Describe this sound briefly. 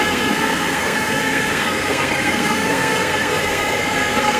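Steady, high-pitched whine of a fast-running motor, its pitch dipping slightly now and then.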